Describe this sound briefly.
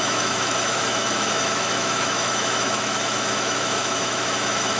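Series 90 Monarch 40 hp engine lathe starting up.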